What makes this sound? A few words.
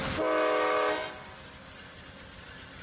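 train horn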